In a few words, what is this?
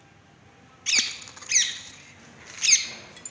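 parakeet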